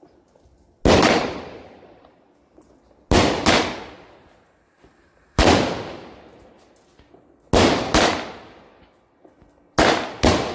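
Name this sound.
firework battery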